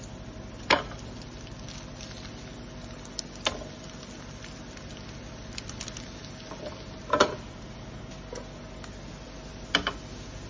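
Bread slices frying in a nonstick pan with a quiet steady sizzle and small crackles. A spatula clicks and scrapes against the pan four times as the slices are turned and pushed into place.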